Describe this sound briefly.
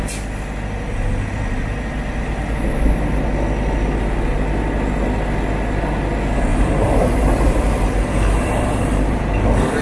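Semi-truck engine running with a steady low rumble while the truck drives slowly, heard from inside the cab.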